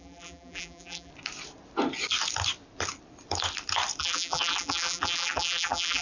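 Metal spoon stirring powdered sugar and lemon juice into a thick icing in a small glass bowl: quick scraping clicks of the spoon against the glass, sparse at first, then coming thick and fast from about two seconds in.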